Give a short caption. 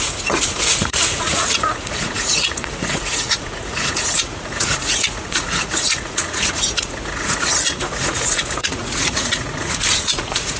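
Kitchen knife slicing raw beef kidney on a round wooden chopping block.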